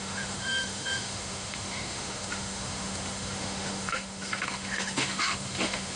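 Molten brass being poured into a sand mould, with a steady low hum throughout. From about four seconds in, a run of sharp crackles and ticks.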